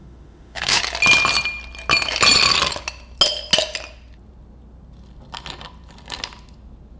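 Ice cubes tipped from a glass beaker into a glass tumbler, clattering and clinking loudly against the glass for about three seconds, followed by two short, lighter clinks near the end.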